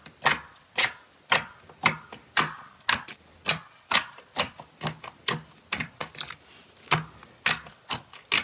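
Fingers poking and pressing into thick silver metallic slime, each press giving a sharp click or pop, about two a second, stopping a little before the end.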